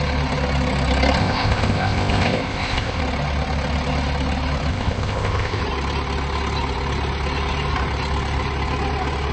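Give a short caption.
Stripped-down tractor diesel engine with a tall exhaust stack running loud and steady.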